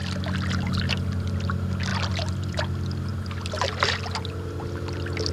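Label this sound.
kayak paddle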